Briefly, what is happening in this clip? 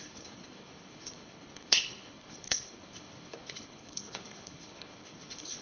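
Blue insulating tape being stretched and wrapped around a pack of battery cells.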